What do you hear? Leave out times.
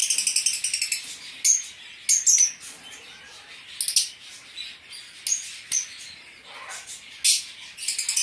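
A group of Fischer's lovebirds chattering: many short, high-pitched chirps, some in fast runs.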